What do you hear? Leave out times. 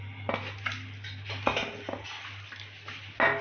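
Fish pieces being mixed by hand with spice paste and gram flour in a steel bowl: scattered knocks and clinks against the metal.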